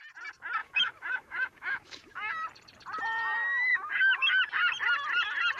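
Geese honking: single calls at about four a second at first, then from about four seconds in many calls overlapping, as from a flock.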